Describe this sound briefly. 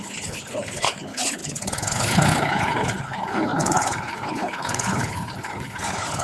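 Mahindra 265 DI tractor's three-cylinder diesel engine running as it drives its trolley over rough dirt, with irregular knocking and rattling, mixed with a JCB 3DX backhoe loader's diesel engine.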